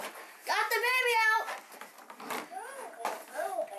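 A child's voice making a drawn-out wordless sound about a second in, then fainter vocal sounds, with a few short knocks from cardboard toy packaging being handled.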